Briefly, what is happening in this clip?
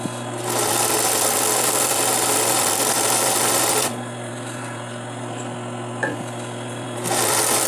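Industrial 20U zig-zag sewing machine stitching appliqué, starting and stopping several times.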